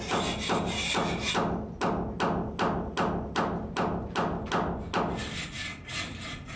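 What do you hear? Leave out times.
Hand hammering at a building site.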